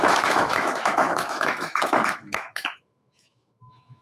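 Applause from a small group of people, thinning out and stopping about three seconds in.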